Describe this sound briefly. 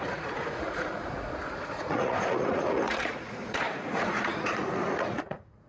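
Skateboard wheels rolling on pavement, broken by a series of sharp wooden clacks from the board popping, striking and landing.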